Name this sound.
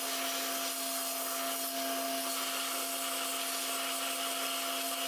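vacuum cleaner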